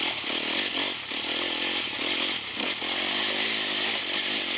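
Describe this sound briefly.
Enduro motorcycle engine running steadily under throttle, with frequent knocks and clatter from the bike over rough trail.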